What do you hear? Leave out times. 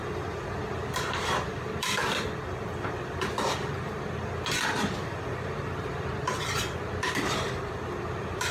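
A utensil clinking and scraping against a metal cooking pot while vegetables are stirred, in irregular clanks, some in quick runs, over a steady background hum.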